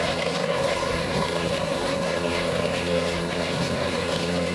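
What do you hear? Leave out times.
Straight-piped diesel truck engine heard from inside the cab, droning steadily at one speed while cruising.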